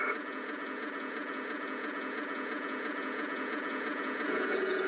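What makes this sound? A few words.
RC tank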